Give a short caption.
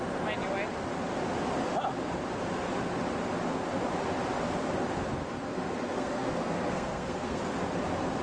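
Steady rushing noise of wind and sea on a cruise ship's open deck, with wind buffeting the microphone.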